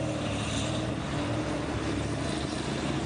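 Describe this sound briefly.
Lamborghini Aventador's V12 with an IPE Innotech exhaust idling and being revved.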